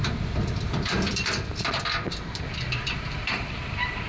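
Truck engine idling with a steady low rumble, with scattered knocks and clicks over it.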